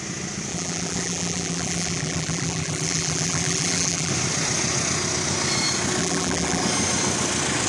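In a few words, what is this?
passenger train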